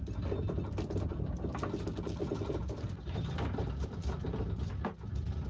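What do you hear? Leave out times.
Sea Tiger anchor windlass motor running as it hauls anchor chain up out of the chain locker, the links rattling as they are pulled through.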